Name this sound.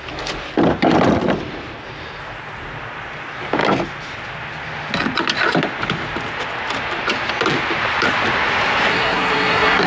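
drill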